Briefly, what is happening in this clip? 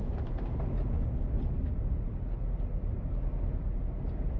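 Long-haul truck on the move at speed: steady low engine and road rumble.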